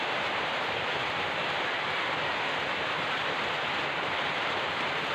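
Steady, even rushing hiss with no distinct events or changes in level.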